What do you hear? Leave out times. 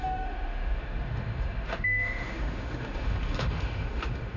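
Low steady hum inside a 2019 Cadillac XT5's cabin.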